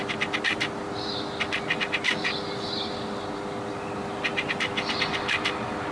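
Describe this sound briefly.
Eurasian magpie chattering.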